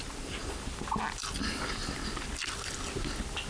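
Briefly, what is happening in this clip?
Close-miked eating sounds: a man chewing and lip-smacking mouthfuls of yellow rice and chicken gravy eaten by hand, as many small irregular wet clicks and smacks.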